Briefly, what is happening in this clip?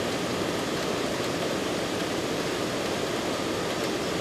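A steady, even rushing noise with no tune, beat or pitch, holding the same level throughout.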